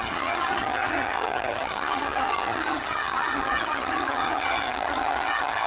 中正一分局, Taipei City - ' Passing ' protests
A lot of students and people in front of the police station to protest police unconstitutional, Traffic Sound, Students and people hands in the air and surrounded by riot police, Protest against police chief
Taipei City, Taiwan